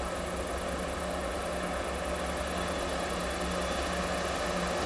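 Distant diesel locomotive engine running as a heavy freight train approaches: a steady low drone that grows slowly louder.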